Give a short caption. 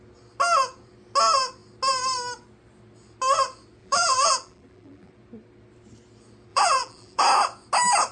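A rubber chicken squeaky toy squawks as a dog bites down on it: a string of about ten loud, wavering honks with short gaps between them.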